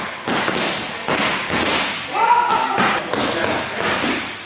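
Boxing gloves smacking into focus mitts in quick, irregular strikes, with several pairs hitting pads at once.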